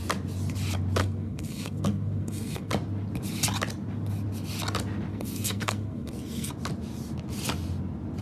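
A stack of Pokémon trading cards being flipped through by hand, each card slid off the stack with a short snap, about two a second at an uneven pace.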